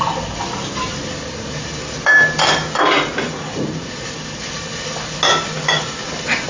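Kitchenware clinking: three sharp clinks close together about two and a half seconds in, the first ringing briefly, and three lighter ones near the end, over a faint steady hiss from a pot of broth heating on the stove.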